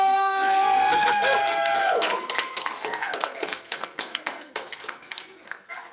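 Long held shouting voices for the first couple of seconds, then a crowd of children clapping for several seconds, the clapping thinning out near the end.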